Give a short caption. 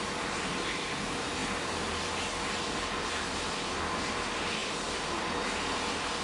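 Two coupled Class 66 diesel locomotives running without a train, their two-stroke V12 diesel engines running steadily under an even hiss.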